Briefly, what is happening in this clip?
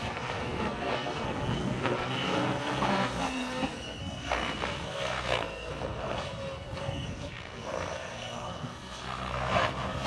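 Electric 700-class RC helicopter (Gaui X7) flying 3D aerobatics: main rotor whooshing and motor whining, the pitch gliding up and down as the manoeuvres load the rotor.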